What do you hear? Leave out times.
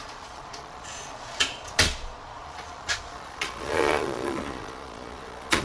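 Pull-out pantry cabinet with wire baskets in an Airstream Flying Cloud trailer galley being opened by hand. A series of sharp clicks and knocks from the cabinet door and hardware.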